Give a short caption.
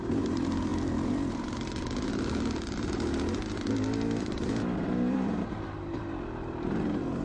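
KTM 300 two-stroke dirt bike engine running under varying throttle while riding, its pitch rising and falling continually.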